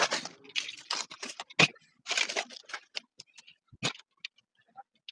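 Clear plastic wrapping being cut and pulled off a PC case: irregular crinkling and tearing of the plastic, with a couple of sharp clicks.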